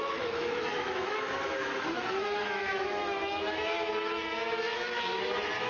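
Several micro sprint cars' motorcycle-derived engines running at once, their overlapping notes rising and falling in pitch as the cars circulate the dirt oval.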